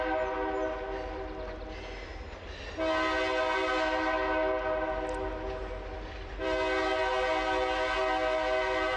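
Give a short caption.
Freight train's locomotive horn sounding a series of blasts.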